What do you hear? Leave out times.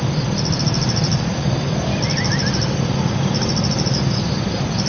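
Insects trilling: one steady high-pitched trill.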